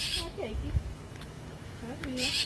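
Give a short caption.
Background birds calling: two short, buzzy high calls and a few low hooting notes that bend in pitch.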